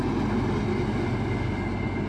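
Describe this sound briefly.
Highway traffic going past.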